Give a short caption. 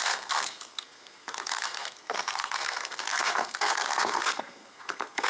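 Utility knife cutting and prying through a stiff, hard plastic clamshell blister pack. It makes irregular runs of crackling, scraping and clicking, with short pauses between cuts.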